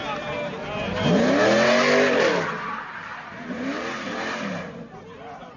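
Fourth-generation Chevrolet Camaro SS's V8 revving up and back down twice as it spins its rear tyres doing donuts, over a rush of tyre noise that stops about four and a half seconds in. Crowd voices around it.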